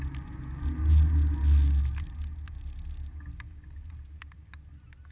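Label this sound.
boat trailer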